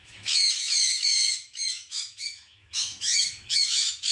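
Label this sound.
conure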